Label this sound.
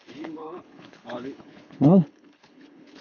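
footsteps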